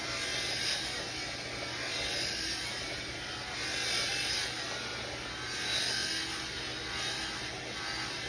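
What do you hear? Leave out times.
Bench buffing machine running, its motor humming steadily while a cloth buffing wheel rubs on a brass trombone part, making a hiss that swells and eases as the part is moved across the wheel.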